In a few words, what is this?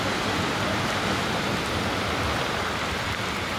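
noise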